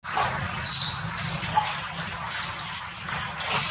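Baby macaque squeaking: a run of about five short, high-pitched squeaks, some falling in pitch, over low background noise. The sound cuts out for a moment at the very start.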